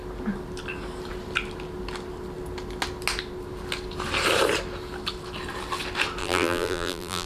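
Bichon Frise biting and chewing watermelon flesh off a hand-held rind: small wet crunches, with two louder bites about four and six and a half seconds in. A steady faint hum runs underneath.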